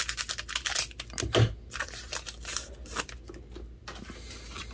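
Scissors snipping open a foil trading-card booster pack, with crinkling of the foil wrapper and a sharp snip about one and a half seconds in, then a softer rustle of cards being handled near the end.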